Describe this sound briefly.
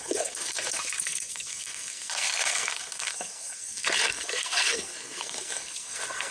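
A small shovel digging into creek gravel and tipping it into a plastic classifier sieve over a gold pan, making scraping and rattling in irregular bursts. Later the pan is dipped into the creek and water sloshes in it.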